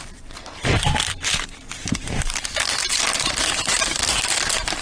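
Scissors snipping through a thin paper treat bag, then the paper crinkling and rustling as the bag is pulled open, busier from about two seconds in.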